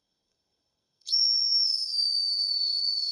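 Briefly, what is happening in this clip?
Homemade hazel grouse call whistled in imitation of the hen.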